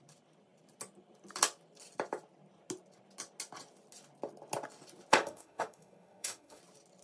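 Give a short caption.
Thin steel laminations being pried out of a small transformer's core with a scissor blade.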